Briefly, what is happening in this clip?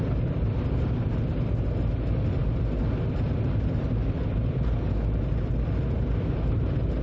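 Train running at speed heard from inside the driver's cab: a steady low rumble that does not change.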